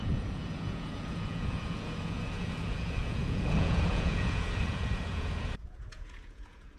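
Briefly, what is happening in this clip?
Passenger train at a station platform: a steady rumble with a faint high whine.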